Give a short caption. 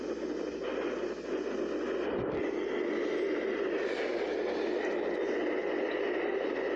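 New York City subway train running through the station.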